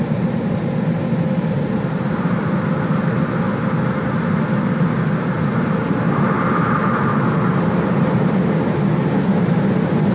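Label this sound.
car wash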